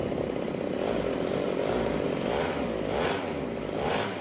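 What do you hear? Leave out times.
A small motor or engine running loudly and steadily.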